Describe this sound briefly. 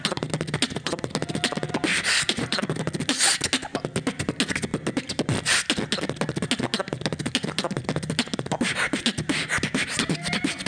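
Solo human beatboxing into a handheld microphone: a fast, dense stream of percussive mouth sounds over a steady low bass.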